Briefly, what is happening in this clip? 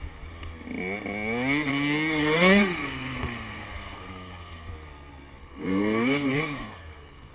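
KTM 125 EXC two-stroke enduro bike being ridden, its engine revving up and dropping back in four throttle surges as it climbs through the revs and falls off between them.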